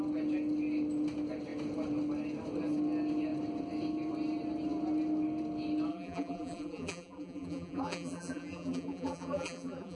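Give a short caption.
Cabin of an Alstom Aptis battery-electric bus under way, its two rear-wheel hub traction motors giving a steady electric whine over road noise and cabin rattle.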